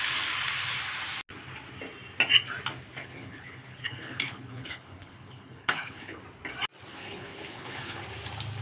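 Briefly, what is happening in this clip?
Onions frying in hot oil in a metal kadai, a steady sizzle, with a spatula scraping and clicking against the pan.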